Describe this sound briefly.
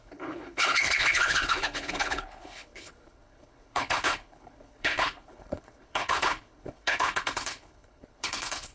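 Backsaw cutting dovetails in a pine board, with a few long rasping strokes.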